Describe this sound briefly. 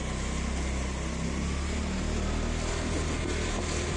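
Motorcycle engine running under way.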